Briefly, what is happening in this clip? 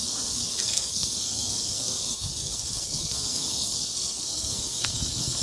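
Wind rumbling on a hand-held phone's microphone, with handling rustle as the phone swings about, over a steady high-pitched hiss.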